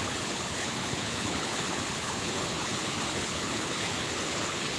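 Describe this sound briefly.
Steady rushing of a cold lahar flood, a fast muddy volcanic debris flow pouring over a rocky riverbed.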